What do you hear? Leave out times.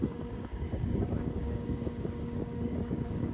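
Marina fuel dispenser's electric pump humming steadily as it fills the boat with gas.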